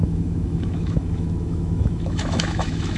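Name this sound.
fish splash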